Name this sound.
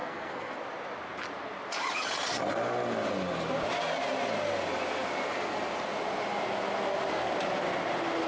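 car engine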